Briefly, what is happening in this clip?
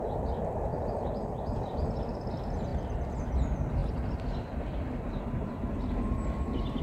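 Birds chirping over a low rumble as a distant double-headed steam train approaches, slowly growing louder.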